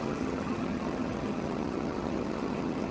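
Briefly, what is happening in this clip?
Steady running noise of an HST (InterCity 125) diesel passenger train.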